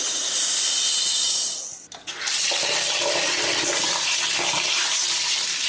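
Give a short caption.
Pearl millet grains poured into a stainless steel bowl with a loud hiss.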